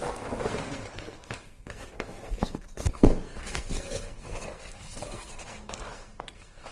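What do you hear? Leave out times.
A cardboard model kit box being handled and opened: scraping and rustling of cardboard and paper with several knocks.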